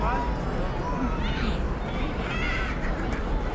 Engelbecken, Kreuzberg/Mitte, Berlin, Deutschland - 25y of German Unity celebration
location of the former Berlin wall, 25y of German Unity celebration. People are applauding when some of the 7000 illuminated ballons, along the former wall line, lifting off.
(Sony PCM D50, DPA4060)